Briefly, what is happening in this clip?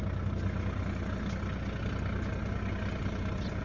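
Fast passenger ferry's engines running at low speed as it manoeuvres in to berth.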